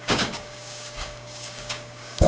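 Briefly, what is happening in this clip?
Scattered knocks, clicks and rustles of a person moving about and handling the camera.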